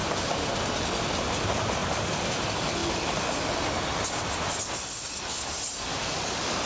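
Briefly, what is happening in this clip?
Freight train's autorack cars rolling past close by: a steady, loud rumble of steel wheels on rail, with clacking as the wheel sets cross rail joints.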